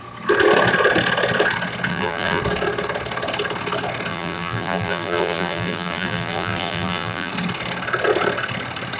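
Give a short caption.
Rotary power tool with a cutter bit milling a groove into a wooden airgun stock: the motor runs with a rough cutting noise.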